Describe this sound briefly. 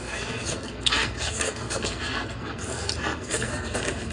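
Close-miked eating of curried chicken by hand: irregular wet smacks and chewing, with fingers squelching in the gravy, over a steady low hum.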